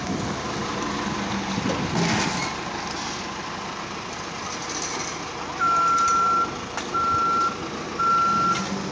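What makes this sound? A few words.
backup alarm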